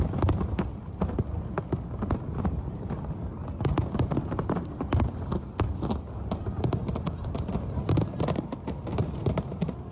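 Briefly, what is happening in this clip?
Aerial fireworks display: a dense, irregular stream of sharp bangs and crackles over a steady low rumble.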